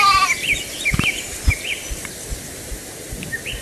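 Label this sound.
birds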